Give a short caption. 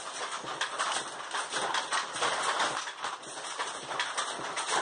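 Handloom and its weft-insertion device being worked by hand: a rapid, irregular run of clacks and knocks from the moving loom parts.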